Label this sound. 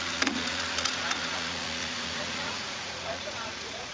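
car engine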